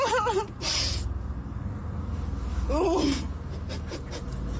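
A woman's wavering, whimpering vocal sounds that could be crying or laughing, with a sharp breath about a second in and one short, wobbling, louder cry about three seconds in. A steady low car rumble runs underneath.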